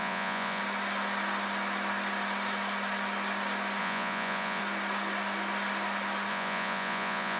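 Lathe running steadily, spinning a half-inch end mill at 600 RPM in its three-jaw chuck while it takes a light milling cut in mild-steel crank blanks. It is a steady hum with a constant low tone over an even hiss.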